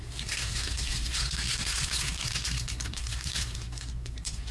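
Small plastic bags of diamond-painting drills crinkling and rustling as they are sorted through and picked up by hand, a dense crackle that is busiest through the middle.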